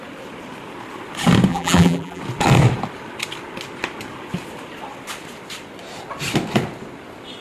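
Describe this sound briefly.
Laminated wooden box and its plastic corner fittings being handled during assembly: several separate knocks and short scrapes.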